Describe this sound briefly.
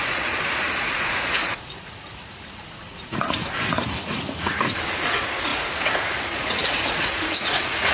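Food sizzling in hot oil in a pan, stirred with a spatula that scrapes and clicks against the pan now and then. The sizzle drops and comes back abruptly a few times.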